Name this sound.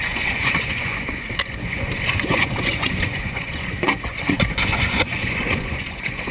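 water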